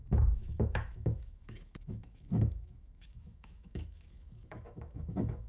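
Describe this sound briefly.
Metal hand tools and brake pads knocking and clinking against a Nissin brake caliper as the pads are taken out: about a dozen irregular sharp knocks, a few of them much louder than the rest.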